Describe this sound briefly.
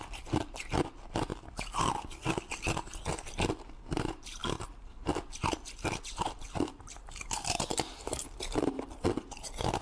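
Thin clear ice being bitten and chewed, a dense, unbroken run of sharp crunches and crackles.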